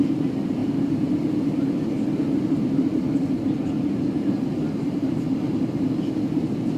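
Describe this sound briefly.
Airbus A320 cabin noise on final approach before touchdown: the jet engines and rushing air make a steady, loud hum with a strong low-middle tone, heard inside the cabin.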